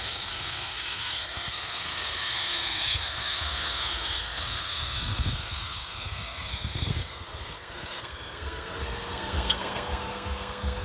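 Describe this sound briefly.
Handheld electric angle grinder grinding steel knife blades, its high whine wavering in pitch as the disc bites into the metal and eases off.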